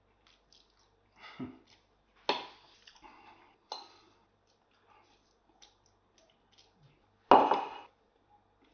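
Eating sounds: fettuccine being slurped off a fork, with a few sharp clinks and knocks of the fork and the ceramic plate, the loudest about three-quarters of the way through.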